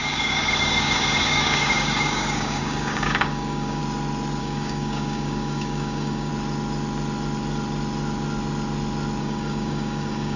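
Bridgeport milling machine running steadily, its spindle motor giving a steady hum. A brighter, hissing layer over the hum stops abruptly about three and a half seconds in, leaving the motor running on its own.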